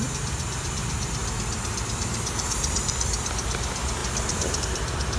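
Steady low hum of honey bees swarming over an open hive frame, with a faint rapid high ticking running alongside.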